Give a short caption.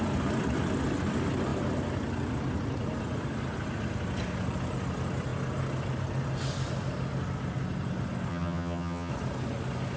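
Semi truck's diesel engine idling steadily, growing louder as it is approached.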